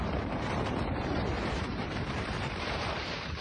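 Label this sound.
wind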